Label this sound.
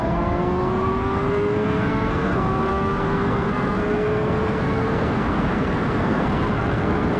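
engine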